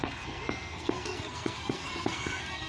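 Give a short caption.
Aerial fireworks bursting overhead: an irregular run of about ten sharp bangs, a few of them coming in quick pairs.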